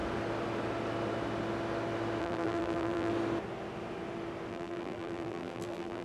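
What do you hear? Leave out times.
Roadtec asphalt paver running steadily.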